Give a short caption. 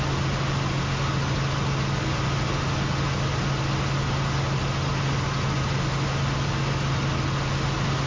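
Helicopter engine and rotor running steadily, heard from inside the cabin: a strong, even low hum with a broad hiss over it and no change in pitch.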